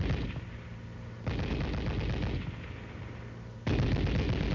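M73 7.62 mm tank machine gun firing short bursts of automatic fire: a burst ends about half a second in, a second lasts about a second in the middle, and a third starts near the end.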